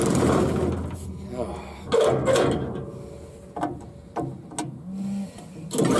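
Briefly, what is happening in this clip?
Small gasoline engine on an irrigation wheel-line mover being pull-started again and again. It gives a few short bursts.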